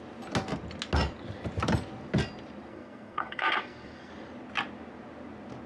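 Sharp clicks and clacks in small clusters as .308 brass cases are worked through a single-stage reloading press: a case fitted into the shell holder, the ram run up into the full-length resizing and decapping die, and the case set down in a plastic loading block. The loudest clack comes about a second in.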